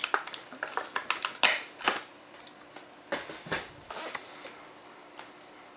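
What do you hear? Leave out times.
A plastic toy helicopter is handled as it comes out of its cardboard box.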